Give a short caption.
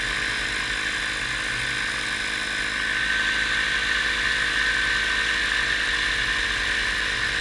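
Paramotor engine and propeller running steadily in flight, heard close up from the pilot's harness: a constant drone with a high, steady tone over it.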